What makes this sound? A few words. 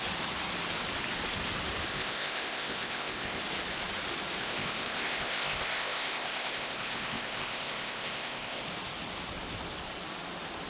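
stream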